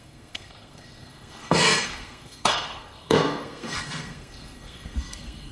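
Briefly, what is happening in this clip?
A cleaver knocking and scraping on a wooden chopping board as chopped green onions are gathered up onto the blade.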